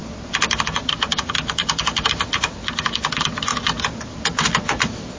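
Fast typing on a Corsair K70 RGB MK.2 mechanical keyboard with Cherry MX switches: a quick run of key clicks begins about half a second in, breaks off briefly near the four-second mark, then picks up again.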